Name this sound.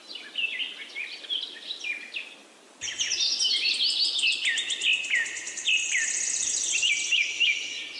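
bird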